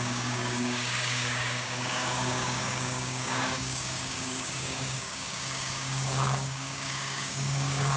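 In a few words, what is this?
air blow gun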